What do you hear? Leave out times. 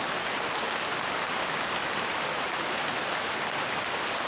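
Steady rain falling on dense tropical foliage: an even hiss with scattered sharper ticks of single drops.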